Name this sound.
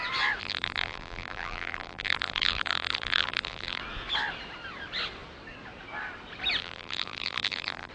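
bird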